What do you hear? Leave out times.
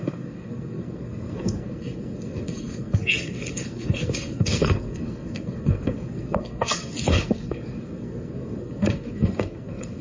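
Hands pulling apart raw turkey wings in an aluminium foil pan: scattered, irregular small clicks and taps over a steady low hum.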